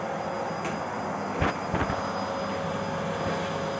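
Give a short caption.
Bosch BGS21X320 bagless canister vacuum cleaner running steadily.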